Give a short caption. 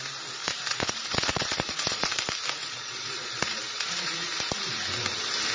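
Gasless MIG welding arc from a Qingshui MIG200i semi-automatic welder laying a bead on steel: a continuous crackling sizzle packed with sharp pops from spatter.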